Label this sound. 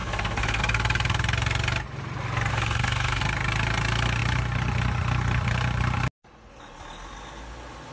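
engine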